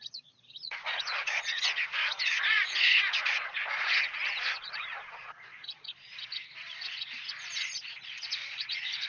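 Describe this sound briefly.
A dense chorus of many birds calling at once from a large flock of waterbirds, short calls overlapping without a break.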